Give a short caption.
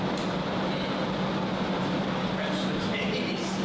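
Steady low hum under indistinct background voices.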